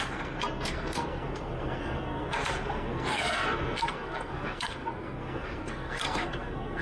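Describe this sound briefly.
Scattered light clicks and taps of a hand tool and metal A/C fittings being handled at a car's condenser.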